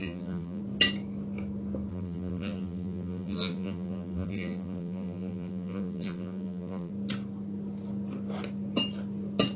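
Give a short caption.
A person chewing food, with a metal fork clicking and scraping against a plate in many short, irregular clicks. A steady low hum runs underneath.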